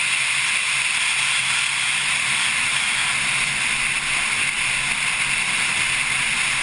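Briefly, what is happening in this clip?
Steady rush of wind and road noise at a hood-mounted camera on a Porsche Carrera S driven at track speed, with the car's engine faint beneath it.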